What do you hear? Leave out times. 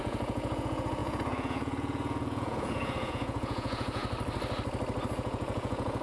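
Kawasaki KLR650's single-cylinder four-stroke engine running steadily under a rider, an even beat of firing pulses.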